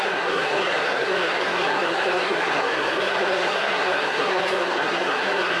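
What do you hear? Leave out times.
Metal lathe running while a turning tool takes a pass along brass stock held in a collet chuck, turning it down in diameter. A steady hum with a higher whine over it and a hiss of noise.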